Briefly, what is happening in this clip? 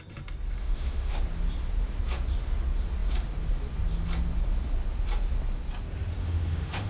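Small clicks of a hex key turning a screw into a carbon-fibre plate.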